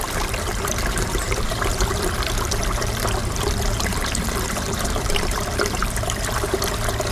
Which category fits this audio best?
Soundscapes > Other